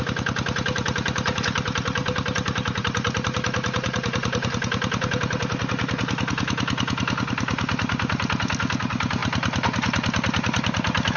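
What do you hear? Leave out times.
Single-cylinder diesel engine of a two-wheel hand tractor running steadily with a rapid, even thumping beat as it pulls its steel cage wheels through paddy mud.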